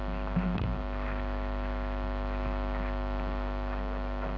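Steady electrical mains hum, a stack of even steady tones, with one sharp click a little under half a second in.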